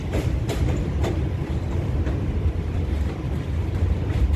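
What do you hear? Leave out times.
R160A New York City subway train moving past the platform.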